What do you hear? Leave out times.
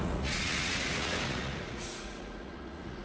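Metro train.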